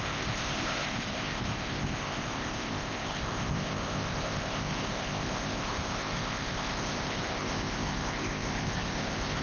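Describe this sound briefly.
A small mountain stream rushing over little cascades.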